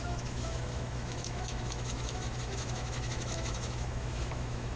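Watercolour brush scrubbing the paint cake in a pan of the palette to load it, a quick run of fine scratchy strokes from about one and a half seconds in to about four seconds. A steady low hum sits underneath.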